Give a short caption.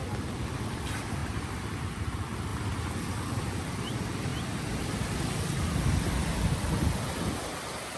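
Steady roar of fast-flowing muddy floodwater rushing beneath a road bridge, with wind buffeting the microphone and rumbling low.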